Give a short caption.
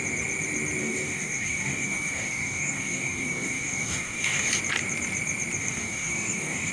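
Crickets trilling steadily at several pitches, faint.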